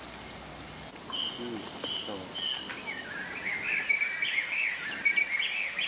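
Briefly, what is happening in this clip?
Steady high insect drone in the grassland.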